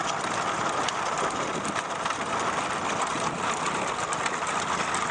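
Steady vehicle running noise: an engine with road and wind noise, even and unbroken.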